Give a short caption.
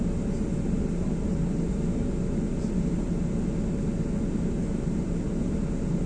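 Inside an IVECO Crossway LE bus under way: the Cursor 9 diesel engine and road noise make a steady low drone.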